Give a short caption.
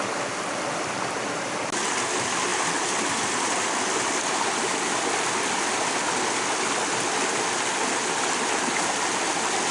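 Shallow rocky forest stream flowing over stones.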